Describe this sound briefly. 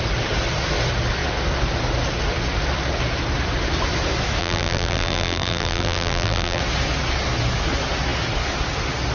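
Water spilling steadily over the rim of a stone fountain basin and splashing into the pool below.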